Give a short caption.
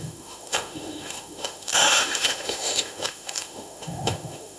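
Close-miked chewing of a mouthful of crunchy chatpate, a mix of dry instant noodles, peas and onion, with irregular sharp crunches throughout.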